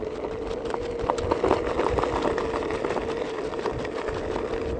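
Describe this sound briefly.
Runners' footsteps pattering on a dirt road over a steady mechanical hum that holds one pitch throughout.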